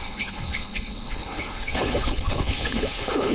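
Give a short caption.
Outdoor ambience with faint, evenly spaced ticking while a rat-shaped topwater lure is retrieved.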